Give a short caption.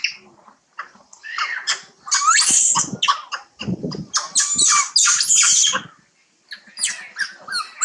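Macaques screaming and squealing in a run of short, high-pitched calls whose pitch bends up and down. The calls come in clusters, with a few brief pauses.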